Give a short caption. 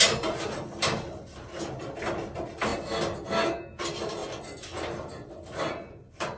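Metal heater guard cage of a sauna heater being worked into place on top of the guard below: irregular scraping, rubbing and clicking as its tabs are pushed into their slots.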